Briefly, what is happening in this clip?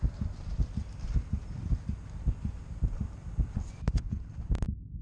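Rubbish being rummaged through in a skip.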